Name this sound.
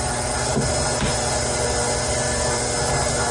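stand mixer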